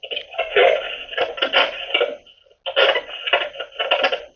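Handheld spirit box sweeping through radio stations, playing short choppy bursts of broken radio sound and static through its small speaker, with brief gaps between the bursts.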